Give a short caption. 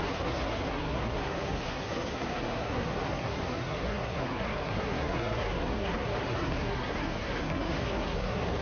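Ocean waves and surf washing steadily, with wind.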